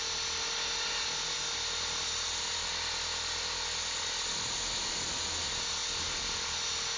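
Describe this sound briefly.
Battery-electric motors and rotors of a small RC aircraft hovering, heard up close from its onboard camera: a loud, steady whine made of many tones, with small changes in the low end as it manoeuvres.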